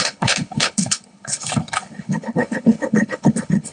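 Scratchy rubbing of a transfer tool burnishing a rub-on transfer sheet onto a ceramic crock: quick back-and-forth strokes, settling into an even rhythm of about four or five strokes a second about halfway through.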